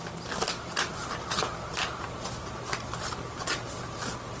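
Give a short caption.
A tarot deck being shuffled by hand: faint, irregularly spaced soft clicks and ticks of the cards against each other.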